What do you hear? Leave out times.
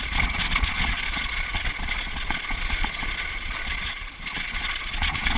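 Wind buffeting the microphone of a mountain bike's on-board camera, with tyres rolling over a rough dirt trail and the bike rattling and knocking over bumps during a fast downhill run.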